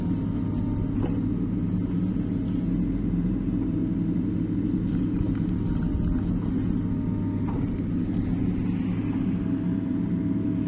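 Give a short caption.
Diesel engine of a Mahindra EarthMaster SX backhoe loader running steadily as a loud low rumble while the backhoe arm digs a trench, with a few faint knocks.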